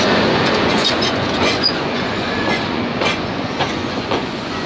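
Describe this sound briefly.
Train of Mark 3 passenger coaches rolling past, its wheels giving a steady clickety-clack of sharp clicks over the rail joints.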